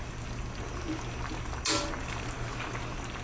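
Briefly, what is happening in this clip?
Metal spoon stirring Malabar spinach leaves in a pan, with occasional sharp clinks of the spoon against the pan's side over a low steady hum.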